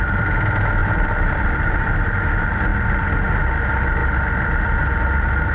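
Snowmobile engine running steadily, heard from on board the machine: a continuous whine over a low rumble, with no change in speed.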